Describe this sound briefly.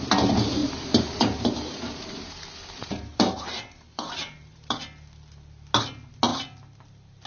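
Long steel ladle scraping and clanking against a large metal kadai as egg fried rice is stirred and tossed, with a sizzle underneath.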